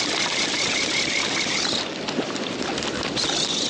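Steady rushing noise of wind and water at the rocks, with small clicks and knocks of a spinning rod and reel being handled.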